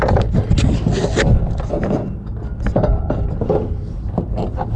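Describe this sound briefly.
Irregular clicks, rattles and scrapes from handling a heat pump's plastic condenser fan top and feeding the new fan motor's wiring conduit through its grille, over a low steady hum.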